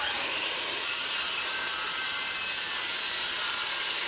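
Corded handheld circular saw cutting through pallet boards: it starts suddenly about a third of half a second in, then runs loud and steady as the blade works through the wood.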